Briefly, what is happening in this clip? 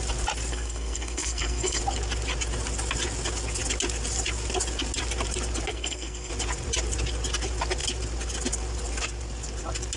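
Shrimp in a thick sauce simmering in a frying pan, the sauce popping in many small irregular clicks while it is stirred with two utensils, over a low steady hum.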